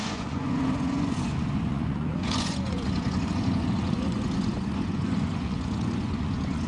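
Two hot-rod drag cars' engines idling together at the starting line, a loud, steady low rumble, with a brief hiss about two and a half seconds in.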